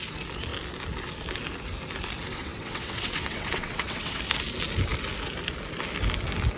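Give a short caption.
Bicycle tyres rolling over a gravel path, a steady crackling crunch.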